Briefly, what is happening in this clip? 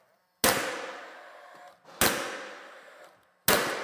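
Cordless nailer driving nails into a wooden cabinet panel.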